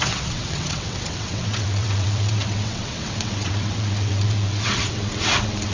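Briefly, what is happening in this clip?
Dry leaves rustling and crinkling in several irregular bursts as handfuls are crumpled and fed into a burning tin-can stove. A steady low hum runs underneath.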